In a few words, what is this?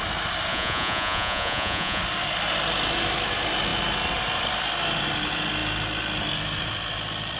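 tractor engine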